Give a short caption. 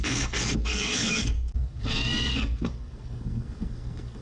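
Cordless drill-driver whining in three short bursts as it drives the screws that fasten electrical outlets into a plastic wall box.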